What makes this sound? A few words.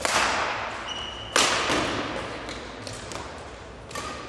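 badminton rally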